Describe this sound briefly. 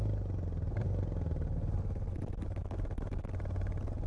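Royal Enfield Classic 350's 349 cc single-cylinder engine running under load on the move.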